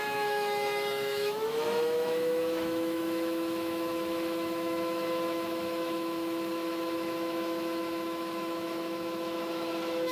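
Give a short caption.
High-speed electric woodworking tool motor, such as a router, whining steadily.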